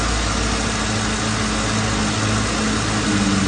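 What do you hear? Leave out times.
2007 Lincoln Town Car's 4.6-litre V8 idling steadily, running so the power steering pump can circulate freshly added fluid and bleed air out of the system.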